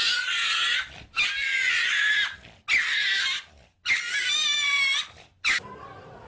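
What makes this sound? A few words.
dog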